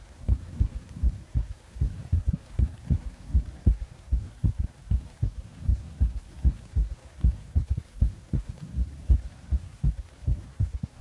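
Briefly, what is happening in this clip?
A human heartbeat recorded close at the chest: a quick, even rhythm of low thuds, each beat carrying three sounds (a third heart sound).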